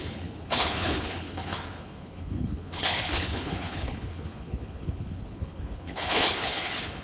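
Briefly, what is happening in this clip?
Construction-site machinery.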